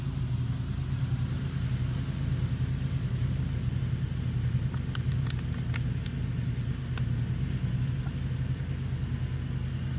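A lawn mower engine running steadily, a low even hum, with a few light clicks about halfway through.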